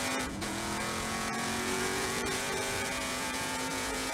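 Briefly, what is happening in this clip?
TA2 race car's V8 engine heard from inside the cockpit at racing speed.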